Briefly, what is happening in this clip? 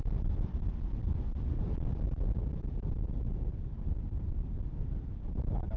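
Storm wind buffeting the microphone: a loud, steady low rumble.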